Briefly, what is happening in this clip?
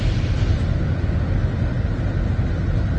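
Ship's machinery running.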